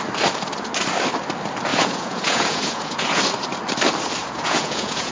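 Footsteps walking through snow at a steady pace, a step a little under every second.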